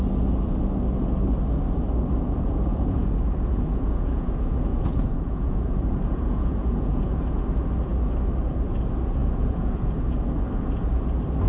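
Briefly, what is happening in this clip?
Steady road, tyre and engine noise of a car cruising on an expressway at highway speed, even and unbroken, with a couple of faint ticks.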